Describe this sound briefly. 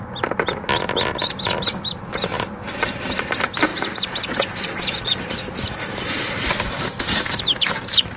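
Newly hatched domestic chicks peeping.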